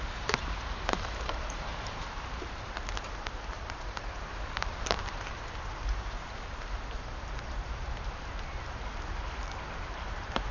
Piatkowo district, path to Marysienki alotments - umbrella at work
rain drops falling from leaves on my umbrella. all kinds of rain sounds. gentle swoosh, small drops, fat drops, trickles, water gurgling in a drain. damp air carries sounds somewhat differently.
województwo wielkopolskie, Polska, European Union